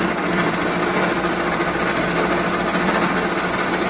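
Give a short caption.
Electric motor drive of a motorised pull-out trash-can drawer whirring steadily as it pushes the drawer open.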